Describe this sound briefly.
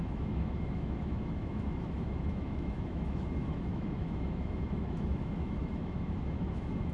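Steady cabin noise inside a Boeing 777-300ER in flight: a constant low rumble of engines and airflow with a faint steady high whine, and a few faint clicks.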